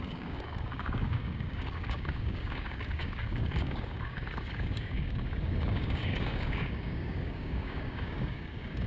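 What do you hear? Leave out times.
Wind rushing and buffeting over the microphone on a fast mountain-bike descent, mixed with irregular clattering and knocks from the Radon Swoop 8.0 AL enduro bike as it rides over rough trail.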